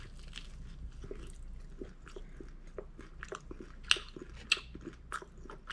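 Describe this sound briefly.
A person biting into and chewing a Korean fried chicken drumstick close to the microphone: irregular crunches and wet mouth clicks.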